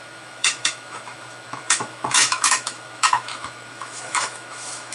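Scattered clicks and knocks of plastic and metal parts as the optical-drive assembly of an opened Mac Mini is handled and fitted into its case. About half a dozen separate clicks, with the loudest quick cluster a couple of seconds in.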